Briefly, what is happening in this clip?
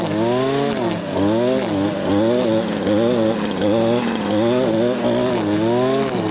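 STIHL brushcutter with a nylon-line mowing head running at high revs while cutting grass, its engine pitch rising and falling over and over as the load changes with each sweep.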